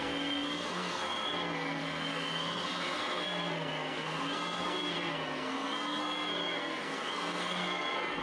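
Upright vacuum cleaner running while being pushed back and forth over carpet, its motor whine swaying up and down in pitch about every two seconds with each stroke. At the very end the pitch drops and the sound falls away as the motor winds down.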